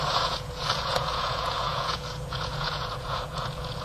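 Crinkly wrapping rustling and crumpling as it is handled close to the microphone.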